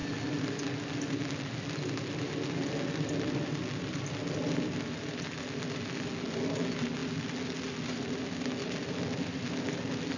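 Steady rain falling, with scattered drop ticks over a low, continuous rumble.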